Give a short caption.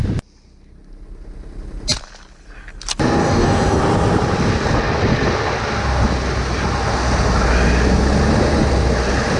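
Ski-Doo Skandic 900 ACE snowmobile, a three-cylinder four-stroke, running under way across snow, its engine pitch rising and falling as it changes speed, with wind rushing over the microphone.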